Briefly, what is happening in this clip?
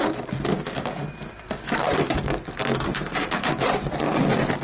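Hands handling an inflated latex balloon, with irregular bursts of rubber rubbing against fingers and plastic as the balloon's knotted neck is worked into the cup of a balloon stick.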